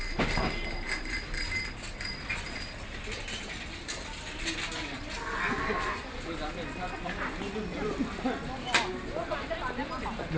Anren Street, Shanghai - soundwalk
Walking inside the old neighborhoods, Binaural recording, Zoom H6+ Soundman OKM II
Shanghai, China, 25 November 2013, ~15:00